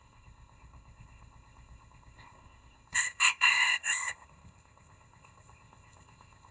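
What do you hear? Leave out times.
A junglefowl rooster.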